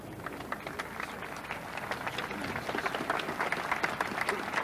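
Large crowd applauding, a dense patter of many hands clapping that swells over the first couple of seconds and then holds steady.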